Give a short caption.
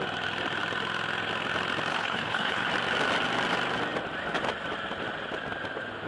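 Motorcycle engine running at road speed with steady wind rush over the microphone, the engine note easing off briefly a couple of times.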